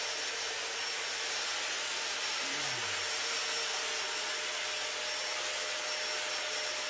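Handheld electric disinfectant fogger running steadily: a continuous rush of blown air with a constant motor whine, like a vacuum cleaner in reverse, as it sprays a fine mist of disinfectant.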